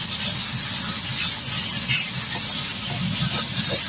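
Thin strips of meat sizzling steadily in a hot frying pan, with a constant hiss and faint small crackles.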